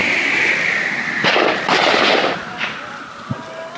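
Gunshots from a shooting range: two sharp shots about half a second apart, each trailing off in an echo, then a couple of fainter pops.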